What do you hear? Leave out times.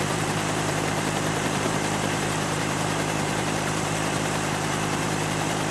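Helicopter running with rotors turning.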